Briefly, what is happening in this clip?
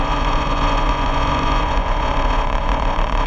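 Quad bike engine running as the bike rides along, loud and steady.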